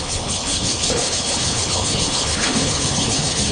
大仁街, Tamsui District - Cicadas and traffic sound
Cicadas sound and traffic sound
Zoom H2n MS+XY
Tamsui District, New Taipei City, Taiwan, 14 June 2015